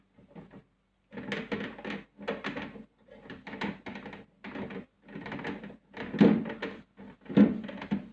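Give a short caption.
A damp cloth scrubbing and wiping the plastic door bins and egg tray of a refrigerator, in irregular strokes of rubbing with light knocks of the plastic.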